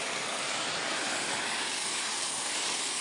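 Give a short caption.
Oxy-fuel cutting torch burning with a neutral flame: a steady, loud, even hiss as the flame heats aluminum bar stock for brazing.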